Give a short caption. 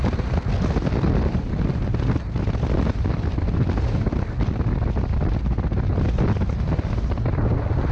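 Loud, steady wind buffeting on a motorcycle-mounted camera's microphone at highway speed, with the motorcycle's engine and road noise underneath.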